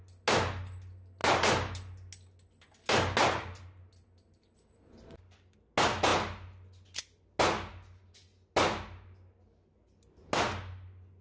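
Semi-automatic pistol fired about ten times at an uneven pace, single shots mixed with quick pairs. Each sharp crack echoes in an indoor range.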